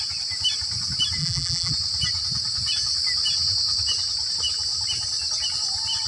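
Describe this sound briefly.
Rural outdoor ambience.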